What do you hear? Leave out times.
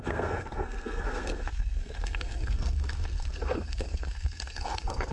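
Water noise on an underwater action camera: a steady low rumble with gurgling, sloshing and short knocks as the swimmer moves through the water.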